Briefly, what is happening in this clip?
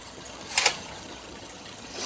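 Raccoons feeding on a wooden deck: faint scattered clicks, taps and crunches of chewing and paws on the boards.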